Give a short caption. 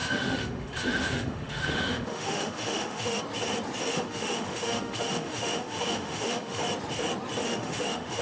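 Metal being worked by a machine tool.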